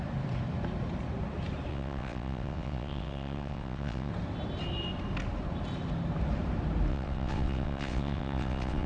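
Diesel locomotive engine rumbling steadily as the train approaches, swelling slightly about six and a half seconds in.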